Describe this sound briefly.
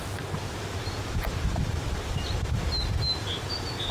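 Small birds giving short, scattered chirps over a low rumble of outdoor noise.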